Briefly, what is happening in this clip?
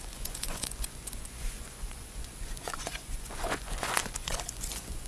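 Small campfire of dry twigs crackling with irregular sharp pops as it catches, while sticks are laid on it.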